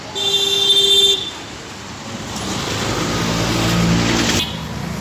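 Street traffic: a vehicle horn sounds steadily for about a second near the start, then a vehicle engine grows louder and cuts off suddenly near the end.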